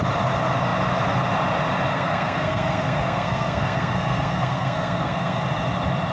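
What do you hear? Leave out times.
Embraer E175 jet's twin GE CF34-8E turbofan engines running at taxi power with a steady whine, slowly fading as the jet taxis away.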